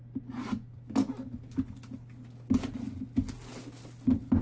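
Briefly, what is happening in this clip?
A Topps Luminaries baseball card box being handled: picked up, turned over and set back down on a tabletop, giving scattered cardboard taps and knocks with some rustling.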